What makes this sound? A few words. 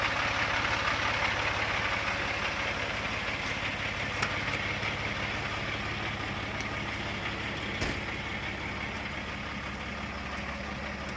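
truck engine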